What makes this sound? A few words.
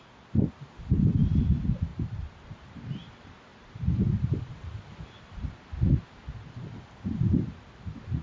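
wind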